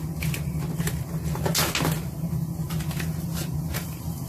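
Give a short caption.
Corn husks and silk being stripped from fresh cobs by hand.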